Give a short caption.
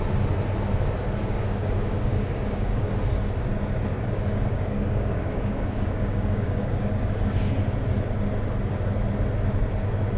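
Colored pencil scratching on paper as it shades in a drawing, over a steady low hum.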